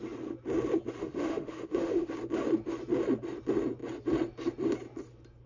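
Jeweler's saw with a small blade cutting through copper wire held in a wooden bench pin: quick back-and-forth strokes, about two to three a second, stopping near the end.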